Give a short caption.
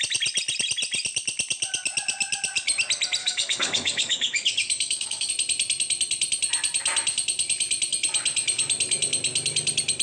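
Lovebird giving its long, rapid, unbroken chattering trill (the 'ngekek panjang' prized by Indonesian keepers), kept up for most of the time.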